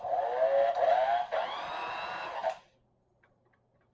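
Electric hand mixer beating mashed potatoes: its motor runs for about two and a half seconds with a whine that wavers in pitch as the beaters work through the potatoes, then stops.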